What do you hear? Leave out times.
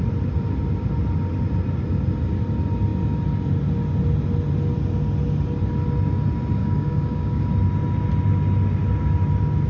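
Cabin noise of an Airbus A350's Rolls-Royce Trent XWB engines during the takeoff roll: a steady, loud low rumble, with an engine whine that climbs slowly in pitch.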